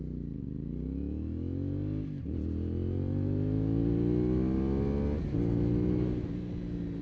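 2024 CFMoto 450SS parallel-twin engine, with a flashed ECU, accelerating from a standstill through the gears. The revs climb steadily and drop sharply at upshifts about a half, two and a half and five and a half seconds in.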